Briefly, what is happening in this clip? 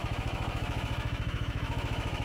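MTZ walk-behind tractor engine running steadily under load with an even, rapid beat as it pulls a potato planter along the furrow in first gear.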